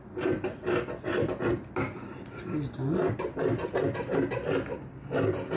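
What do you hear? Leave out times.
Tailor's shears cutting through stretch lace net fabric on a table.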